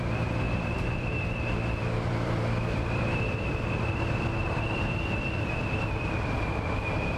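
Italika D125 LT 125 cc scooter running steadily at road speed, its engine hum mixed with rushing wind on the handlebar-mounted microphone. A thin high whine rides on top, wavering slightly and dipping briefly about two seconds in.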